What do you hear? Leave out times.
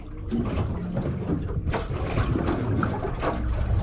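Seawater sloshing and slapping against the hull of a small boat at sea: a steady wash broken by irregular small splashes.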